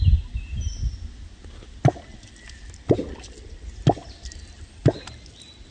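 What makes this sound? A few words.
catfish clonk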